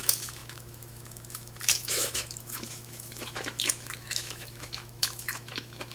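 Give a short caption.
Close-miked eating: biting into and chewing smoked pork, with many short wet smacks and crunchy clicks and a few louder bites. A steady low hum runs underneath.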